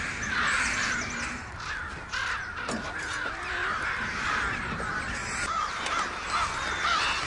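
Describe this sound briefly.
A large flock of crows cawing, many short harsh calls overlapping densely and without a break.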